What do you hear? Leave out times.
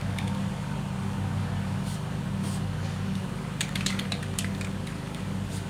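Aerosol can of touch-up paint handled in a few short bursts of metallic clicking, its mixing ball rattling, over a steady low hum.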